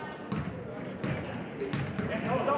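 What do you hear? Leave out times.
Basketball bouncing on a hardwood gym floor, repeated sharp thuds ringing in a large gymnasium, with brief high squeaks and the voices of spectators and players.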